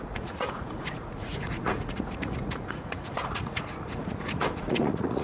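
Tennis racket striking the ball on groundstrokes, a sharp pop about every three seconds, with lighter ball bounces and the player's footsteps shuffling on the hard court between hits.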